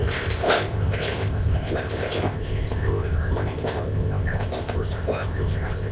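Steady low electrical hum, with a few faint taps and rustles from trading-card packs and paper being handled on the table.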